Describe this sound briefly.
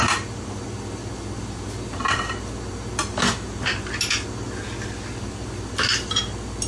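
Key limes being cut with a knife and pressed in a handheld lime squeezer: scattered sharp clicks and clacks, a dozen or so at uneven intervals, over a low steady hum.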